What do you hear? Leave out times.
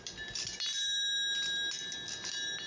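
Hand hammer striking a red-hot horseshoe on a steel anvil: several blows at uneven intervals, each leaving the anvil ringing.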